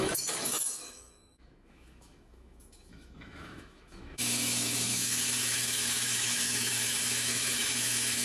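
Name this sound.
belt grinder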